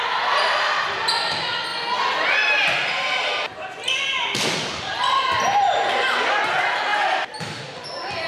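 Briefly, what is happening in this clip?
Indoor volleyball rally on a hardwood gym court: the ball being struck again and again while players and spectators call out, echoing around the large hall.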